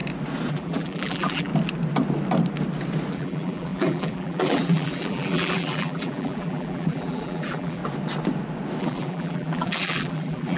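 Scattered knocks, clicks and scrapes as an old car radiator with plastic end tanks is handled and lifted out of the engine bay. A sharper cluster of knocks comes a little past the middle, and a brief louder rustle about nine and a half seconds in.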